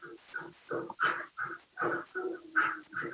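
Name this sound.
dog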